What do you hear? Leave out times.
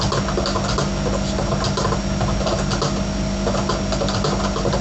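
Typing on a computer keyboard.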